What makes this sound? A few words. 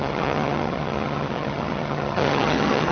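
river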